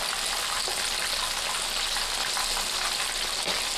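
Karaage (starch-and-flour-coated chicken pieces) deep-frying in oil on medium-low heat: a steady sizzle with fine crackling, and one sharper pop near the end.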